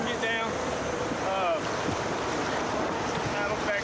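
Steady rush of river current around a whitewater raft, with wind noise on the microphone.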